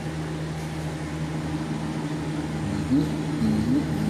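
Steady low machine hum; about three seconds in, a man with a mouthful of milkshake makes a few short closed-mouth hums that rise and fall in pitch.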